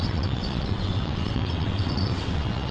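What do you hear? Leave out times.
Steady low traffic rumble from the expressway bridge overhead, with repeated short high chirps over it.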